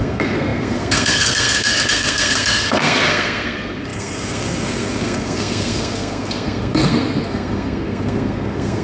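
A steel knife drawn about ten times in quick succession through a pull-through knife sharpener: rasping strokes with a faint ringing tone, ending in a loud knock. Later comes a single sharp knock, over a steady background hum.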